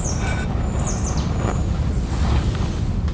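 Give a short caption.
Birds chirping in short, quick falling notes over a steady low rumble, with scattered small clicks and rustles as a paper coffee filter is handled with a multitool's pliers over an enamel mug.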